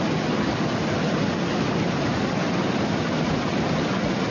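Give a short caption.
Rushing water, loud and steady, with no breaks or changes, the sound of a stream close by.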